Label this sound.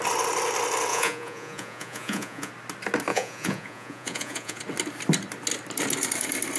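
rotary dial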